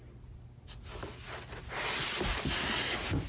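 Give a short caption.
Rolled bolts of kimono fabric being shifted in a cardboard box.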